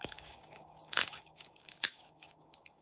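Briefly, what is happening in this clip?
Glossy slime being squeezed, kneaded and stretched by hand, giving scattered sticky clicks and pops.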